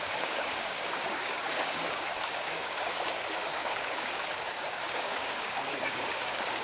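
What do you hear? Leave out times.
Steady rushing of a fast, shallow trout stream running over a rocky riffle.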